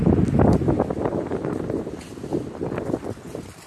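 Wind buffeting the microphone in uneven gusts, loudest in the first second and a half and easing off toward the end.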